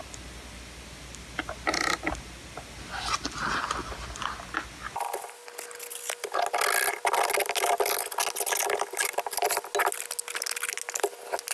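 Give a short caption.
Scattered clicks and scrapes of a socket ratchet and the metal shredder blade being worked loose on the impeller hub of a shredder vac.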